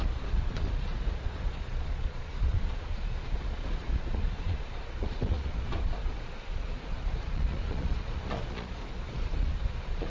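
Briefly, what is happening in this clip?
Adana pigeons cooing over a steady low rumble.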